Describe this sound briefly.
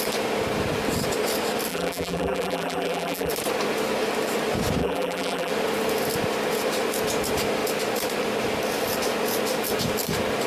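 Small plastic-handled scissors snipping through a printed sticker sheet, cutting out stickers one after another.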